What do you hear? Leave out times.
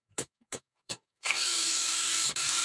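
Angle grinder with an abrasive cut-off disc cutting steel. After a few light clicks, the motor whines at a steady pitch in short spells that stop and start abruptly.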